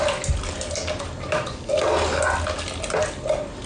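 A metal spoon stirring thick curry of chickpeas, yam and plantain in an aluminium pressure cooker, scraping through the food with a few knocks against the pot.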